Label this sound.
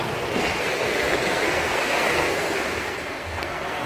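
sea waves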